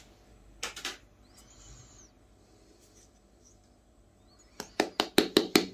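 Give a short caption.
Ice-cream bar wrapper crinkling and crumpling in the hands: a few short bursts.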